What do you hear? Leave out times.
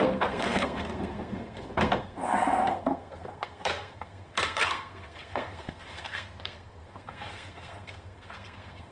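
Clear plastic storage bins and containers being picked up, set down and slid onto fridge shelves and into drawers: irregular knocks and clatters.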